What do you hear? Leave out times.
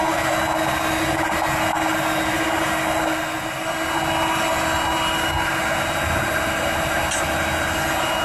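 Electric hand mixer running steadily at one speed, its beaters working a thick pandesal dough, with a few knocks of the beaters against the bowl.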